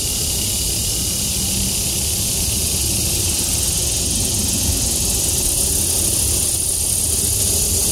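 Summer insect chorus: a steady, high-pitched buzzing hiss that swells slightly, with a low rumble underneath.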